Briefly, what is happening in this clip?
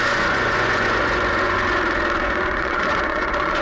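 Yamaha 400 dirt bike engine running loud and close, its pitch rising and falling repeatedly as the throttle is worked while riding.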